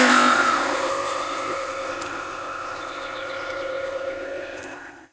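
Radio-controlled P-51 Mustang model plane making a fast flyby: its motor's high steady tone is loudest as it passes and drops in pitch, then fades away, cutting off suddenly about five seconds in.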